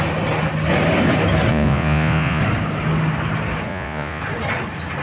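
Diesel engine of a Tata dump truck driving across a railway level crossing, loudest about half a second in and then slowly fading as it moves off.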